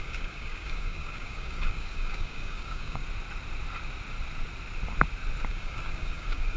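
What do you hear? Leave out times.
Shallow rocky creek running over stones, a steady rushing hiss with a low rumble underneath, broken by a few sharp clicks, likely steps or knocks on rock.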